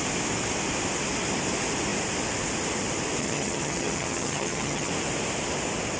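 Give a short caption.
Swollen, muddy river in flood pouring over a low weir and churning in white water: a steady, even rush of water.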